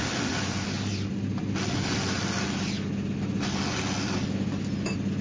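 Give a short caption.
Angle grinder running steadily while it grinds the valve seats of a four-cylinder aluminium cylinder head.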